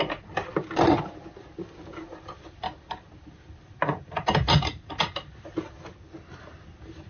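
Scattered metallic clicks and clinks of bolts and clamp hardware being fitted onto a steel ATV rack tube by hand, the loudest about a second in and a short cluster around four and a half seconds in.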